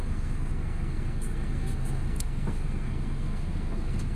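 Car engine idling, heard from inside the cabin: a steady low rumble that drops away right at the very end.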